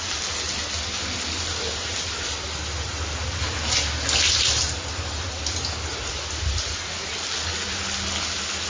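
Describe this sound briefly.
Cooking oil sizzling steadily in a kadhai.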